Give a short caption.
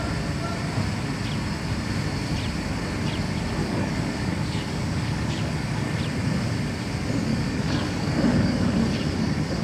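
Outdoor garden ambience: a steady low rumble.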